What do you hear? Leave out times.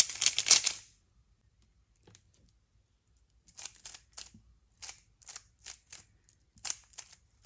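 A stickerless 3x3 speed cube's layers being turned by hand.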